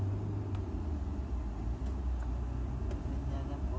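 Steady low rumble of a car's engine and road noise heard from inside the cabin while driving through city traffic.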